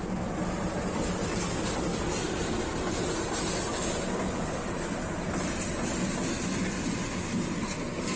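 CC 206 diesel-electric locomotive moving past at close range with its engine running and its wheels clacking irregularly over the rail joints.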